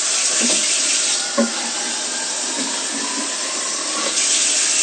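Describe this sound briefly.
Water running from a tap into a container in a steady rush.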